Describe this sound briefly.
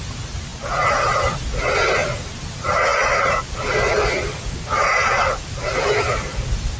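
A person breathing hard close to a phone's microphone: quiet, rhythmic in-and-out breaths, about four breath cycles in all.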